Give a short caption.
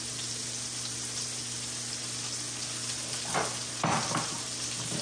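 Green beans sautéing in a hot pan over a medium-high flame, a steady frying sizzle.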